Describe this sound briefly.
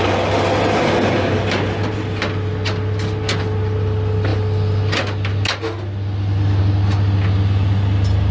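Steady low machine hum with many scattered clicks and knocks.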